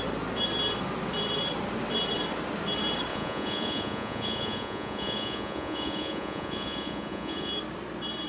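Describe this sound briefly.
JCB 3DX backhoe loader's diesel engine running under load.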